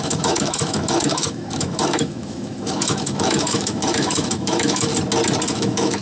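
Sewing machine stitching through the fabric heel of a sneaker, running in short bursts of rapid needle clicks with a brief pause about two seconds in, then stopping shortly before the end.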